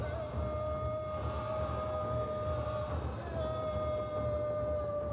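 Opening soundtrack: two long held notes of one pitched, call-like tone, each about three seconds, with a brief gap between them. The second note rises slightly at its start and sags at its end. Both sit over a low, pulsing rumble.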